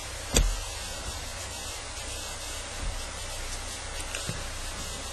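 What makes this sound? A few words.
microphone hiss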